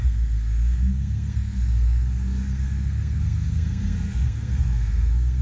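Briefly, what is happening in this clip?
Jeep Grand Cherokee WJ's V8 engine running at low revs under load in deep mud, a steady low rumble that swells and eases slightly.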